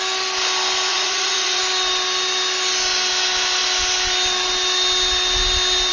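Small electric motor, most likely a cordless power tool, running at constant speed with a steady high-pitched whine that does not change in pitch.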